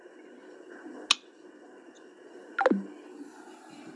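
Low hiss of an internet voice-call line, broken by one sharp click about a second in and a short falling chirp near three seconds.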